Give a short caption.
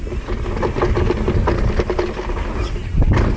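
Mountain bike rolling down a rough dirt trail: tyres rumbling over the ground, the bike rattling and knocking over bumps.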